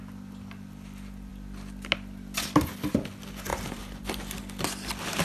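Crumpled newspaper packing material rustling and crinkling with a few sharp crackles as a hand rummages through it, starting about two seconds in, after a stretch of only a steady low hum.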